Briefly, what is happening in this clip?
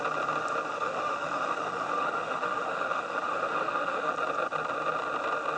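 Steady, unchanging whir from a Canon 500mm f/4 L IS lens's image-stabilizer motor, picked up by the camera's built-in microphone.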